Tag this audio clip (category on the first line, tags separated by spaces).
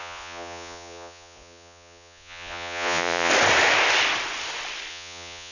Soundscapes > Nature
beach seaside waves